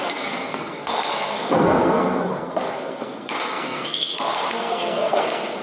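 A hand-pelota (main nue) rally: the ball smacks against the court walls and off the players' bare hands, each hit echoing through the hall. The loudest hit comes about one and a half seconds in and another falls at the very end, with shoe squeaks on the floor between them.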